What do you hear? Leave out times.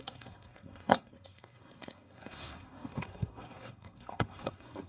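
Biting into and chewing a large mouthful of a four-patty cheeseburger with lettuce: a long run of small wet crunches and mouth noises.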